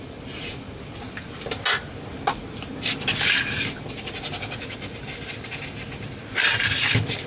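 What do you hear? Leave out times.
Tools, a ruler and masking tape being handled on a worktable: scattered sharp clicks and knocks as things are picked up and set down, with a few longer rustles, and quiet gaps in between.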